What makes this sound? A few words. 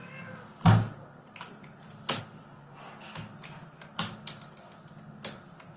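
keyboard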